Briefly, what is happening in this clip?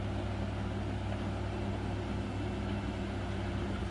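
Heavy diesel engines of earthmoving machinery running steadily.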